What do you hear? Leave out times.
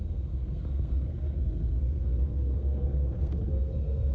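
Steady low rumble of a car driving, heard from inside the cabin, with faint voices over it.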